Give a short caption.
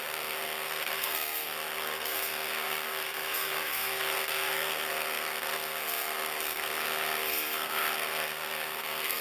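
Double-resonant solid-state Tesla coil firing continuously, its arcs giving a loud, steady, harsh buzz at the interrupter's pitch.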